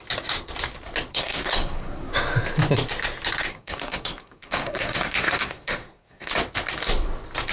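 Plastic foil trading-card pack wrapper being peeled and torn open by hand: an irregular run of crinkles and crackles with short pauses.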